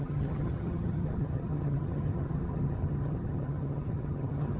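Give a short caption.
Car driving on city streets heard from inside the cabin: a steady low rumble of engine and road.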